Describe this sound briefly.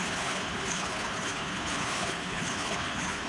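High-speed screen printing machine running: a steady, loud mechanical noise with a low hum.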